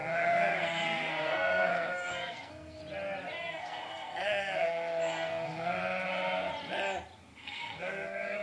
The post-shearing racket, Greystoke, Cumbria, UK - Sheep all baaing after being sheared
The sheep were all baaing like mad because they had just been shorn. The clipping was all happening in a barn where we couldn't see, but the freshly shorn sheep were all in a tizzy in the main yard, bleating and looking for their friends in the chaos. Shearing the sheep involves gathering them all up then shearing them one by one, then they have to go and find their buddies afterwards, which is made harder because everyone looks different after their haircut. So they are all going crazy in this recording and the noise of the sheep is setting the sparrows off. A noisy day on the farm. It was also a bit windy so I propped the EDIROL R-09 between some rocks in a dry stone wall. The recording has a bit of a strange acoustic because of this, but without the shelter, it would have been pretty difficult to record the amazing sounds.